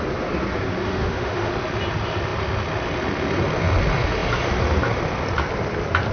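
Steady road noise from a moving motorcycle at speed: wind rushing over the microphone over the engine and tyres, with city traffic around.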